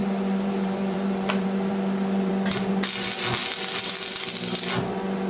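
Electric arc welder running a brief test bead with the current turned down a notch: a couple of short crackles as the arc is struck, then about two seconds of steady arc crackle from about three seconds in. A steady electrical hum sits under it.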